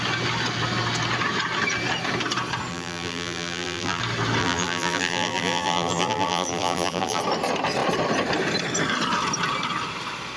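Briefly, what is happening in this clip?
Crawler bulldozer's diesel engine working under load.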